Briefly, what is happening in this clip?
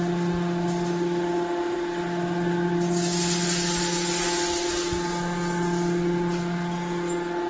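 Hydraulic scrap-metal briquetting press running, its hydraulic unit giving a steady hum with loud hissing bursts and scattered metallic knocks.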